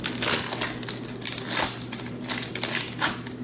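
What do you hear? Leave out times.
Foil wrapper of a baseball card pack crinkling and tearing as it is peeled open by hand, in irregular crackles.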